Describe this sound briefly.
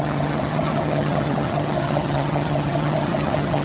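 Fishing boat's engine running steadily while underway.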